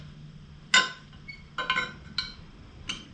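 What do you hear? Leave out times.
A knife blade clinking against the sides of a glass dish of ferric chloride etchant as it is moved about in the liquid: a run of irregular light clinks with a short glassy ring.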